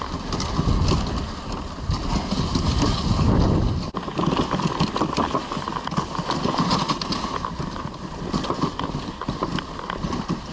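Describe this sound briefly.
Risdon Euro Spring dog sled running over packed snow behind two dogs: the runners hiss and scrape, with a steady patter of small knocks and rattles from the sled and the dogs' footfalls.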